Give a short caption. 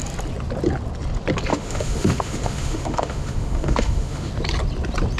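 Water lapping and slapping against the hull of a small boat, with irregular light knocks over a steady low rumble.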